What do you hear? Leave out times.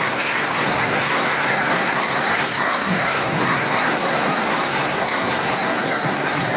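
A large crowd applauding steadily in a hall.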